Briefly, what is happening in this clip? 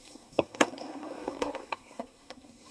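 Handling noise from fitting screws into the plastic motor housing of a Numatic Henry vacuum cleaner: scattered small clicks and taps of plastic and metal, with faint scraping between them.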